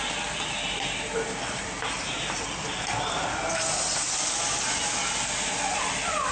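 Cassava cakes frying in a small pan of hot oil, a steady sizzle that grows louder about three and a half seconds in as another cake is laid into the oil, with a few sharp clicks along the way.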